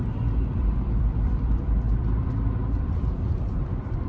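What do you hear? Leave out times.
Steady low road and engine rumble inside a car cabin, heard while driving on a highway.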